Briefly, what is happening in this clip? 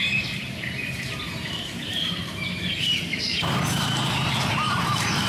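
Birds chirping: many short, quick calls repeating over a soft background.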